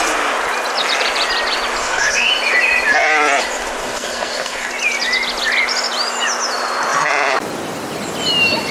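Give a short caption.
Sheep bleating several times in quavering calls over background bird chirps.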